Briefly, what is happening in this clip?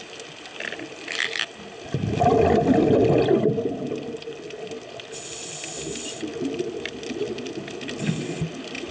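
Underwater recording of scuba divers' exhaled regulator bubbles.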